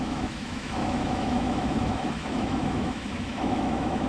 Sound effects > Vehicles
final bus 9
bus, finland, hervanta